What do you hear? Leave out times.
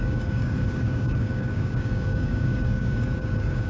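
Cabin noise of a Boeing 737-700 in flight, heard from a window seat over the wing: a steady low drone of its CFM56 engines and rushing air, with two faint, steady whining tones above it.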